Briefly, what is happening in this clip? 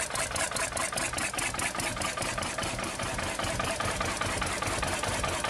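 Lister CS single-cylinder, compression-start stationary diesel engine running steadily, its firing strokes making a fast, even beat.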